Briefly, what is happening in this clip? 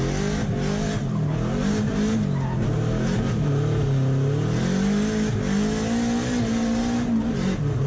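Nissan S13's turbocharged SR20DET four-cylinder heard from inside the cabin while drifting.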